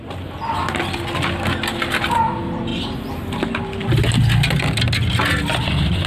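Birds chirping outdoors, with scattered clicks and rustles from dry bamboo stems and roots being handled. A low hum joins in about three and a half seconds in.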